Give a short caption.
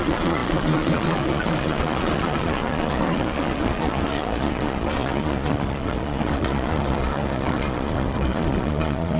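Narrow gauge steam freight train on the move: the 1895 Baldwin C-18 consolidation locomotive working, with its cars rolling over the rails.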